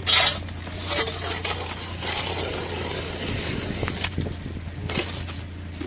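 Hand ice auger working in a freshly drilled hole in lake ice, its steel blades scraping and crunching through ice chips. There are sharp crunches about half a second in and again just after a second.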